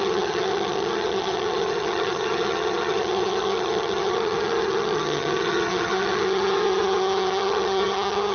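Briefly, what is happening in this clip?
Quadcopter's four RCTimer 2300 kV brushless motors spinning 5x3 carbon props, heard from the onboard camera.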